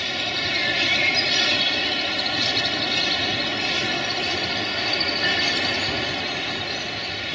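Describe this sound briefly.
Steady outdoor background noise with birds chirping.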